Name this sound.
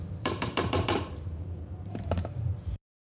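plastic bowl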